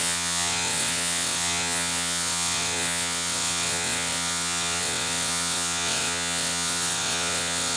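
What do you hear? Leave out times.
Hilti half-inch cordless impact wrench hammering steadily on speed 3, driving a 5/8-inch lag bolt into a log round without a break.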